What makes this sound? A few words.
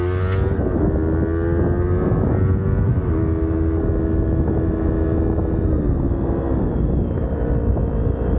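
motorcycle engine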